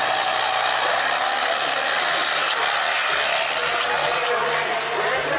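Modified John Deere 5310 4x4 tractor's diesel engine working hard at high revs while dragging a disc harrow through loose soil, a steady loud running sound with no let-up.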